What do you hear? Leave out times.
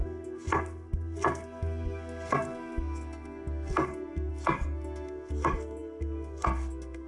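Knife chopping fruit on a cutting board.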